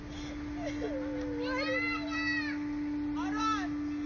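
A child whimpering twice, a long rising-and-falling whine near the middle and a shorter one near the end, over a steady mechanical hum and low rumble.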